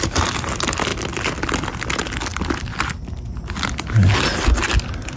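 Clear plastic zip bags of motorcycle hardware crinkling and rustling as they are handled, with a short pause about two and a half seconds in.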